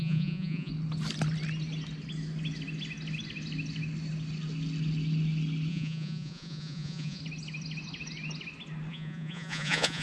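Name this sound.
trolling motor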